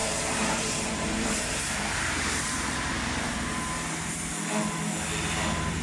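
Kärcher pressure washer running steadily, its water jet hissing against the tracks of a mini excavator as the mud is washed off, over a low motor hum.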